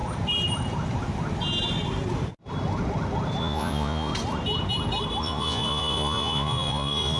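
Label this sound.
siren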